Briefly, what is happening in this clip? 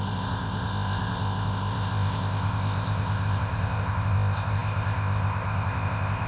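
Case IH 9130 tractor's diesel engine running steadily as it pulls a tillage implement.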